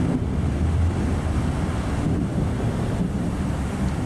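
Cars driving through deep floodwater on a road, their tyres throwing up water in a steady rushing splash, with wind buffeting the microphone.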